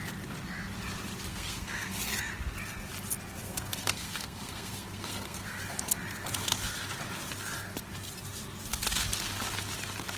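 Chunks of dry earthen floor material crushed and crumbled by hand: irregular dry crunching and crackling with a few sharper snaps, and grit and powder trickling from the fingers.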